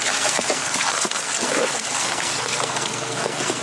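Water rushing down a metal fish-stocking chute from a hatchery truck's tank, carrying live trout, with continual splashing and many small knocks and slaps as the fish slide through.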